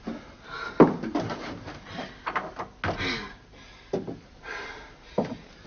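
Wooden hut door and knocks and thuds of someone stepping in across boards, among a woman's short gasping breaths as she cries.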